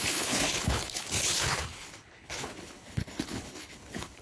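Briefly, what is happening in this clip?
Clear plastic sleeve crinkling as a rolled diamond painting canvas is slid out of it.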